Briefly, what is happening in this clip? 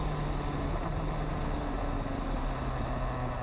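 MG Lola EX257 Le Mans prototype's turbocharged four-cylinder engine heard on board.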